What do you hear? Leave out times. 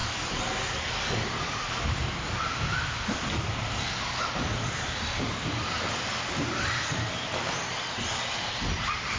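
Several 1/10-scale 4wd electric RC buggies racing: short motor whines that rise in pitch as the cars accelerate, several times over a steady bed of track noise, with scattered low thumps.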